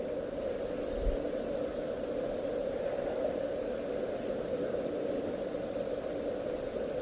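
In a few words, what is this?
camera microphone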